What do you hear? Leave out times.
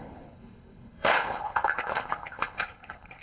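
Lego brick model hitting a concrete floor and breaking apart.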